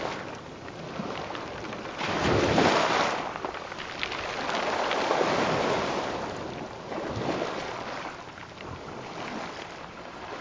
the beach in Corniglia is made of round stones in an average size of a tennis ball. all stones are smoothly shaped by the waves. grainy sound of pebbles rolling in the waves.
Vernazza, La Spezia, Italy, 6 September 2014